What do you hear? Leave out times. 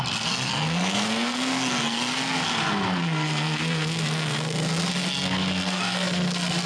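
Demolition derby car's engine revving hard, its pitch rising and falling several times.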